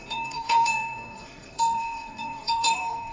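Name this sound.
bell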